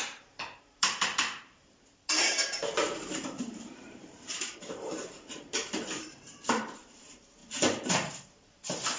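Irregular clicks, knocks and clatter of a food processor's plastic bowl and lid being handled and fitted into place.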